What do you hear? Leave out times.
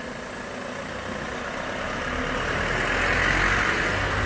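A vehicle engine rumbling.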